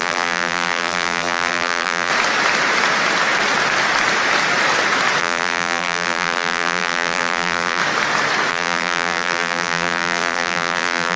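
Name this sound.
crowd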